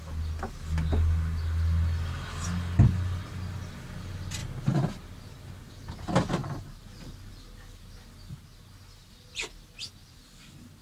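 Knocks and clicks of a camper fridge being cleaned and its contents handled, with one sharp, loud knock about two and a half seconds in and a few softer ones after.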